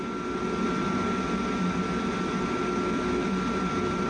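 Steady background hiss and low hum of the recording, with a faint, thin, steady whine above it. It grows slowly a little louder.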